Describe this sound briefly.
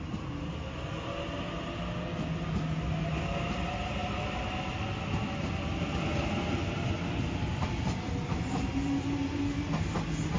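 Double-deck Sydney Trains electric train pulling away, its traction motors whining steadily higher in pitch as it gathers speed, over a constant rumble.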